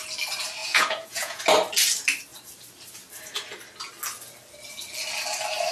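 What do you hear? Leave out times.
Liquid makeup remover poured from a large plastic bottle into a small plastic travel bottle: a few sharp plastic clicks and taps of the bottles and cap.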